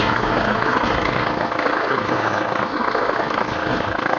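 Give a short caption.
MBB Bo-105LS twin-turbine helicopter lifting off and climbing away: rotor noise over a thin, high turbine whine. It fades slowly.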